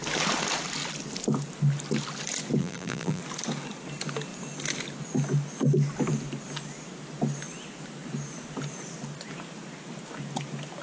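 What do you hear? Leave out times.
Irregular clicks, knocks and small splashes as a largemouth bass is fought, reeled in and lifted aboard a bass boat.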